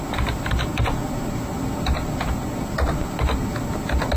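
Computer keyboard being typed on: a dozen or so separate, unhurried keystrokes at an irregular pace as a word is entered letter by letter.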